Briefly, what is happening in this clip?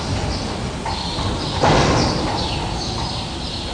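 Hoofbeats of a Friesian horse in harness on the arena's sand footing, with the low rumble of a four-wheeled driving carriage rolling behind. A few sharper knocks sound.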